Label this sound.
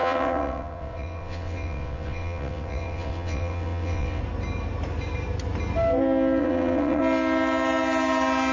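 train horn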